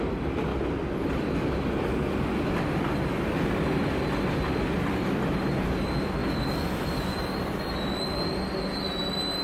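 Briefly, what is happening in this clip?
R62 subway train on the 3 line pulling into an elevated station: the wheels rumble over the track.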